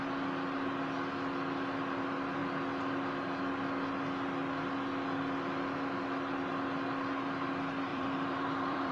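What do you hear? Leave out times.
Induction cooktop running under a steel steamer pot: a steady fan whir with a constant electrical hum.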